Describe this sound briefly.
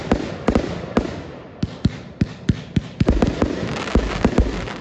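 500-gram consumer firework cake (Unleashed) firing: volleys of sharp shots as the tubes launch and break overhead, with crackling trailing after each volley and short lulls between.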